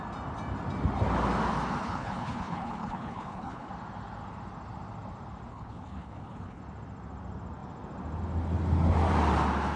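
Road traffic passing: two vehicles swell past, around a second in and again near nine seconds in, the second with a low engine rumble.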